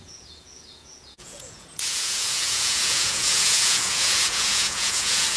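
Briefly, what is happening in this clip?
An electric detail sander starts up.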